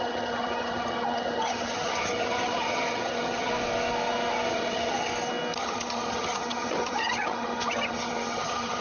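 Hand work on a hardwood frame: a sharp knock about two seconds in and a few lighter taps and clicks near the end, over a steady hum.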